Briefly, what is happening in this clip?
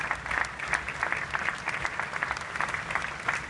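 A large crowd applauding: many hands clapping in a dense, steady patter that holds at one level throughout.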